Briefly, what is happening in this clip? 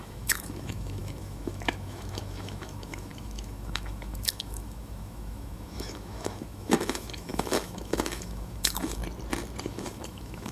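Close-miked eating: crunching bites of breaded, fried chicken cutlet and chewing, with mouthfuls of creamy broccoli soup, giving many short, sharp mouth clicks and crunches scattered throughout.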